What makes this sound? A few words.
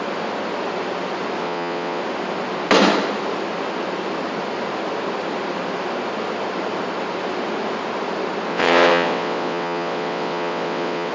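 cornhole bag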